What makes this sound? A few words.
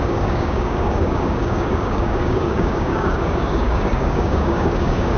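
ambient noise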